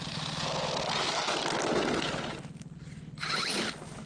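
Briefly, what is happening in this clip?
Brushless-motor RC monster truck driving toward the microphone.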